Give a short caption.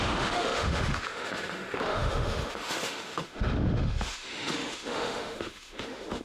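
Mountain bike descending a rough forest trail: steady rolling noise and rattle from tyres and bike.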